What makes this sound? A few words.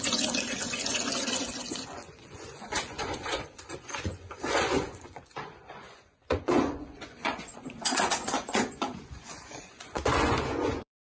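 tap water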